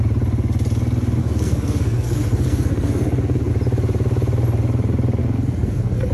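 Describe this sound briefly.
ATV engine running steadily under way, with an even, rapid pulsing throb.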